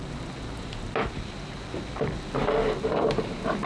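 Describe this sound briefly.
Handling sounds on a wooden table: a few sharp knocks and light clatter as a tablet and a computer keyboard are set down.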